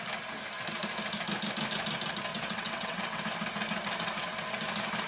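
Electric hand mixer running steadily, its twin beaters whisking pancake batter in a plastic bowl.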